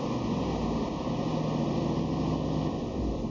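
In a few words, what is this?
truck engine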